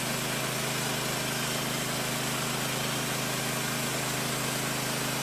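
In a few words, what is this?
sawmill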